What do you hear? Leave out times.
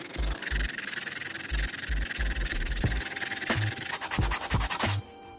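Sandpaper rubbed back and forth over a hard black plastic panel in quick repeated strokes.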